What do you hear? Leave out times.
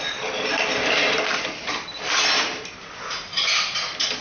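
Plastic toy bricks and a small toy train clicking, rattling and scraping on a wooden table as they are handled and pushed along.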